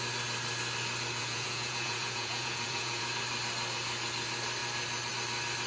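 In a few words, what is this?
kitten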